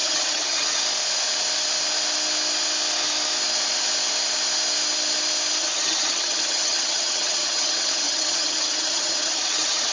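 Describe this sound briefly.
Festool OF 2200 plunge router with a spiral-fluted bit running at full speed with a steady high whine while plunge-cutting a mortise in hardwood.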